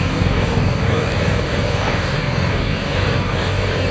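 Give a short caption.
Motorcycle engine running steadily at low revs.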